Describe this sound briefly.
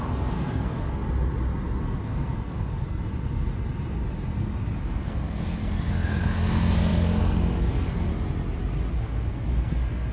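Steady road and engine rumble inside the cabin of a small Volkswagen car while driving.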